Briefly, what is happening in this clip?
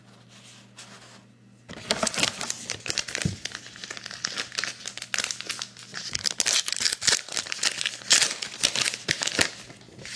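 Plastic-foil trading-card pack wrapper crinkling and tearing as it is opened by hand.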